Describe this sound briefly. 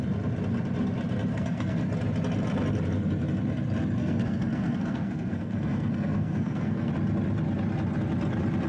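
1966 Ford Mustang Shelby GT350's V8 idling steadily through its exhaust.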